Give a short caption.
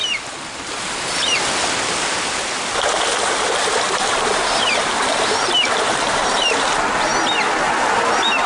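Rushing water, growing louder.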